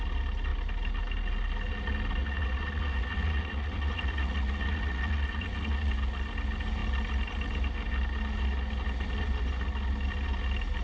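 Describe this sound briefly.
Motorcycle riding at a steady cruising speed: the engine runs evenly under heavy wind rumble on the low-mounted camera's microphone.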